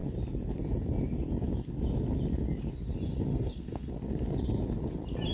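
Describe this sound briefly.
Woodland birds chirping and singing throughout, over a steady low noise of wind and a wood fire burning in a small twig stove, with occasional light crackles.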